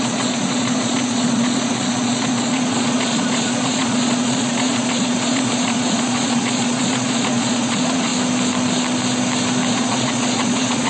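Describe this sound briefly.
60-watt LaserPro laser engraver running: a steady hiss of air and fans over a low hum.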